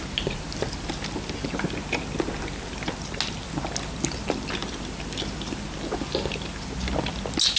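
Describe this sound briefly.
People eating starch fufu with banga soup by hand.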